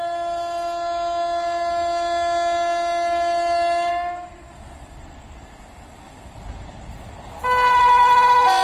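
WAP7 electric locomotive of an oncoming express sounding its horn as it approaches at speed. A long blast of about four seconds is followed by a lull filled with the rumble of the approaching train. A second blast comes near seven and a half seconds in; it starts on a higher tone and drops to a lower one about a second later.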